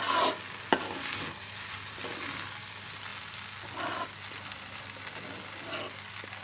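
A metal spatula stirs and scrapes rice in a kadai (wok) over a low, steady sizzle of frying. A few louder scrapes stand out, and a sharp clink of spatula on pan comes about half a second in.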